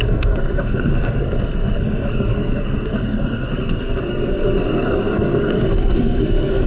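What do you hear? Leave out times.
Underwater sound from a snorkeller's camera: muffled water noise with a steady low hum.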